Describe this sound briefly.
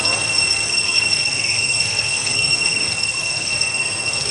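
Steady, continuous high-pitched insect drone.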